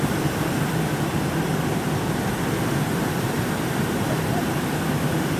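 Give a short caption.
Steady cabin noise of a jet airliner on approach: the even rush of engines and airflow heard from a window seat, unchanging in level.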